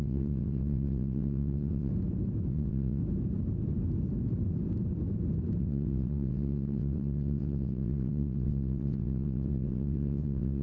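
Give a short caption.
Boeing 737-800 cabin noise heard from a window seat: the steady low roar of the CFM56 turbofan engines and the airflow during the climb after takeoff, unchanging throughout.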